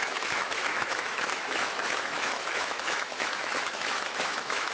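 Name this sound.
applause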